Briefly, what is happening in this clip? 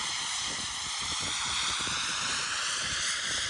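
Turbine of a CARF-Models J-10 radio-controlled model jet whining in flight. Its pitch swoops down and up several times as the jet passes to and fro, over a steady rush of air noise.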